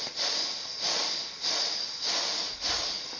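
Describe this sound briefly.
Twin-cylinder horizontal model steam engine running on steam, its exhaust giving an even, rhythmic hissing chuff. The exhaust steam is piped into a tub of water.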